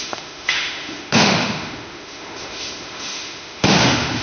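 Thumps of aikido practitioners taking breakfalls on tatami mats as they are thrown. A sharp slap onto the mat comes about a second in and a second heavy thud near the end, each ringing briefly in the large hall.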